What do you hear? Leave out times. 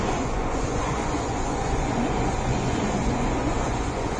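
Steady running noise of an MTR M-Train heard from inside the car as it travels through a tunnel: wheels on rail and the car's running gear making an even, continuous din.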